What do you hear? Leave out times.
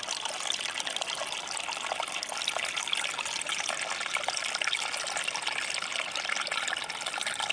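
Small winter stream trickling and splashing over rocks, a steady rush of running water.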